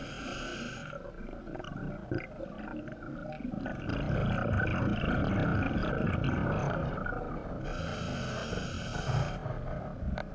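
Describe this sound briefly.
A scuba diver's regulator breathing underwater.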